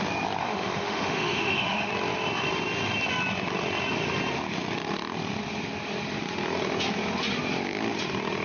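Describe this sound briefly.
Several motorcycle engines running hard and revving as the bikes circle inside a steel-mesh globe of death, the engine note rising and falling continuously.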